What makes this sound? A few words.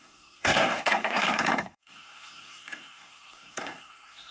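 wood chopping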